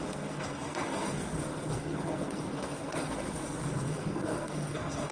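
Metal shaper planing a metal bar: a steady machine hum while the ram strokes to and fro, with a sharp clack three times, about every two seconds.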